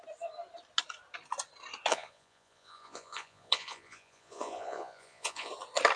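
Skateboards on a concrete skatepark: a scattered string of sharp wooden clacks from boards popping and landing, loudest near the end, with wheels rolling between them.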